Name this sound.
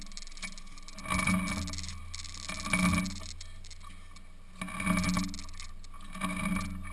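elephant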